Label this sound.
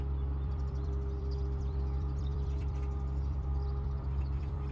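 hum and bird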